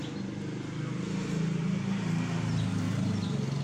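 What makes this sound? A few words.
vehicle engine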